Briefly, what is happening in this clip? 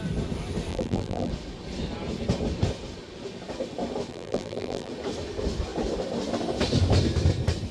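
A moving train's wheels clicking over rail joints over a steady rumble.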